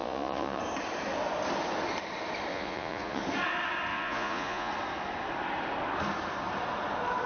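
Din of a busy indoor badminton hall: sharp racket strikes on shuttlecocks every second or so over a constant echoing wash of distant voices and play.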